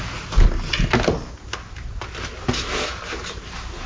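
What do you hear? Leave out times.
Front door being opened.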